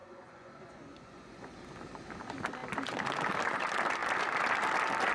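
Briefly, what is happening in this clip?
Crowd of spectators applauding.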